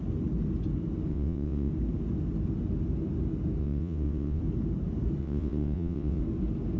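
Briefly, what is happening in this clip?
Steady cabin noise of a Boeing 737-300 climbing after takeoff: its CFM56-3 turbofan engines and the rushing airflow heard inside the cabin as an even, low rumble.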